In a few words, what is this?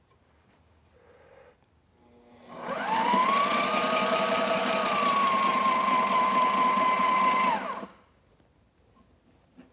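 sewing machine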